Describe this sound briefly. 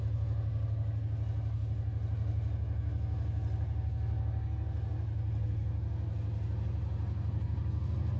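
Henschel diesel locomotive hauling a passenger train.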